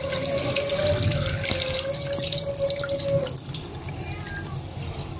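Tap water running into a stainless steel sink and splashing over a fish held under the stream as it is rinsed clean. A steady tone runs along with the water until about three seconds in, when it stops and the splashing gets quieter.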